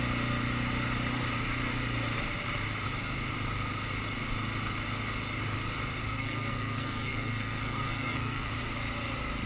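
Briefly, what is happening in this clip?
Quad (ATV) engine running while it drives over a dirt track.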